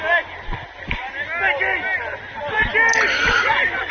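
Football players' voices calling and shouting across the pitch during play, several overlapping short calls, with a few soft thuds.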